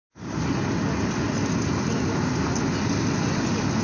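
Road cold-milling machine at work, its cutting drum grinding up the old asphalt surface while the conveyor drops the millings into a dump truck: a loud, steady, heavy mechanical rumble that starts about half a second in.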